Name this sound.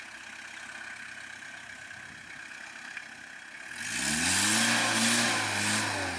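4x4 engine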